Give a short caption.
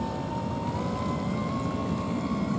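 Brushless electric motor of a 1 m radio-controlled model cruiser running under way, a thin whine that slowly rises in pitch as the boat picks up speed, over a low steady rumble.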